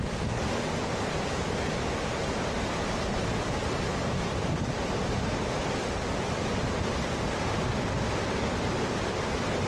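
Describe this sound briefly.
Steady wash of breaking ocean surf, with wind noise on the microphone.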